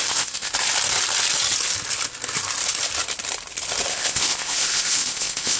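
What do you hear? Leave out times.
Clear plastic packaging crinkling and crackling as a bag is opened and its contents are slid out and handled.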